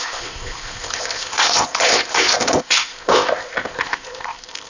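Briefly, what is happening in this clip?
Dry dead wood being broken and chopped for firewood.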